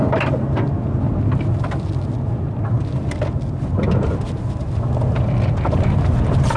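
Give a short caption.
Fiat Argo Trekking's 1.3 FireFly four-cylinder engine running under load on a dirt track, its pitch rising and easing with the throttle. Scattered sharp knocks come through a few times.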